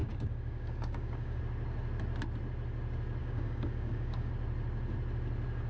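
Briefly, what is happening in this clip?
Truck engine idling steadily, with a handful of sharp metallic knocks and clanks from tow chains and gear being handled and stowed.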